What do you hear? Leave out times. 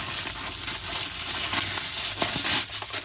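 Bubble-wrap packaging crinkling and crackling in the hands as a small aluminium tin is unwrapped, with many sharp little clicks.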